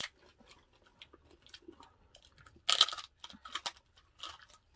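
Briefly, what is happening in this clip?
Close-up eating sounds: crunching and chewing of crispy roast meat and skin, with meat being torn apart by hand, in irregular crackles.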